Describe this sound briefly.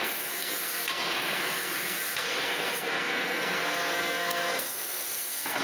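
A 3-ton hydraulic closed-die drop forging hammer striking a red-hot billet.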